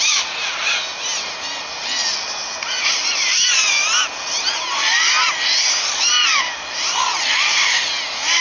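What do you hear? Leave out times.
FPV racing quadcopter motors whining, the pitch swooping up and down over and over as the throttle changes.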